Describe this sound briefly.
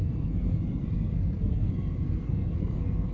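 Passenger airliner cabin noise in flight: a steady low rumble of the engines and airflow heard from inside the cabin.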